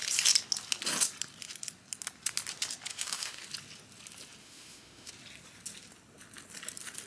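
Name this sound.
rustling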